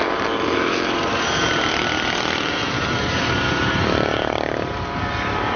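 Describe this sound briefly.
Several racing motorcycles' engines running hard as the bikes pass one after another, the engine notes rising and falling in pitch as they accelerate, change gear and go by.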